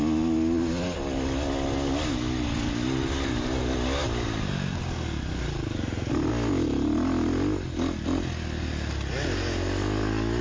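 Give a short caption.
Off-road dirt bike engine revving up and down over and over.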